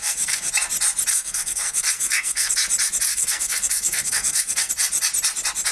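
Hand-squeezed rubber air blower pumped quickly and evenly, a steady run of short hissing air puffs, used to blow dust out of an opened camera body.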